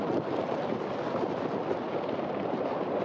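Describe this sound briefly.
AS350 Squirrel helicopter hovering close overhead: a steady rush of rotor and turbine noise that holds level throughout, with some wind on the microphone.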